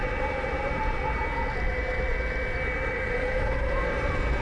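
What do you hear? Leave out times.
Electric motor whine from a custom 3000 W 72 V electric Puch Maxi moped and a 1000 W 48 V electric quad riding side by side.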